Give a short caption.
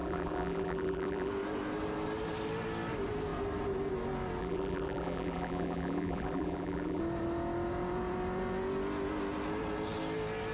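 Late model stock car's V8 engine running at racing speed without a break.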